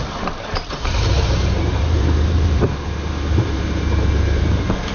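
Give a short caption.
Rock crawler buggy's engine running low.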